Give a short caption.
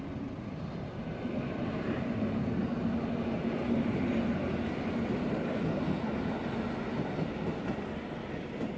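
Regional electric passenger train passing over a level crossing.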